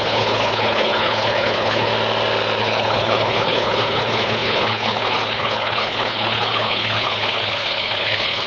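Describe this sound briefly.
Praga V3S trial truck's engine running hard as the truck climbs a steep dirt slope, a steady high-revving drone.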